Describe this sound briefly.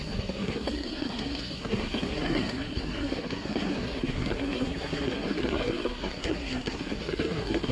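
Mountain bike riding down a dirt singletrack: tyres rolling over dirt and the bike rattling over bumps.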